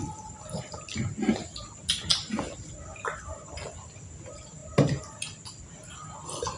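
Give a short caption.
People eating fried street food such as fish balls and kikiam: chewing and wet mouth smacks, with irregular sharp clicks of forks and sips from a glass.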